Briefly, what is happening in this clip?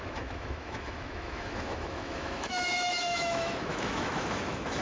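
2TE116 diesel locomotive hauling a freight train past at close range, its engine rumbling.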